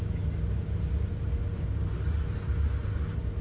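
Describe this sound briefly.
Steady low rumble heard inside the cabin of a Boeing 787-9 as it taxis, engines at low power.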